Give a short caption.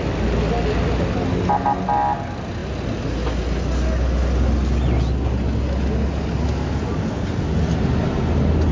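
Outdoor street ambience.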